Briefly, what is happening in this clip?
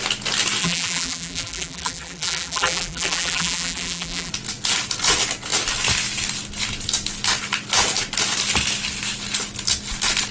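Trading card packs being torn open and their wrappers crinkled, with cards handled: a continuous, irregular run of quick crackles and rustles.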